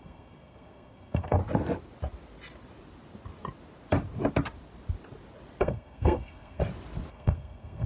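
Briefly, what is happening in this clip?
Objects being handled and set down on a desk.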